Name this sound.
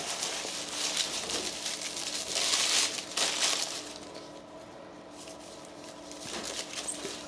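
paper packaging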